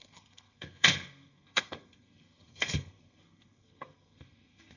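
Chef's knife chopping through a carrot and knocking on a wooden cutting board: four sharp knocks in the first three seconds, the loudest about a second in, then two lighter taps.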